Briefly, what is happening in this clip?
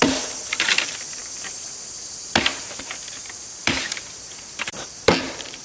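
A blade chopping a branch against a wooden stump.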